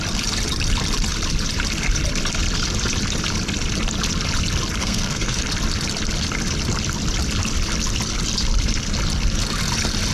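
Water lapping and trickling against the hull of a small boat, a steady splashy wash with a low rumble underneath.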